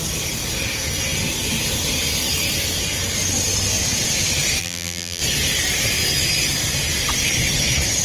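Light drizzle falling steadily on leaves and wet pavement, a constant even hiss.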